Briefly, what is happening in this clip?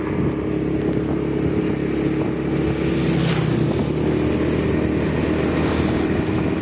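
Motorcycle engine running at a steady cruising pace, heard from on board over a steady rushing of wind and road noise.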